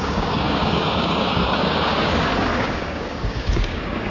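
Water rushing steadily through an inlet into a trout pond, louder for the first three seconds and then easing off, with a light knock near the end.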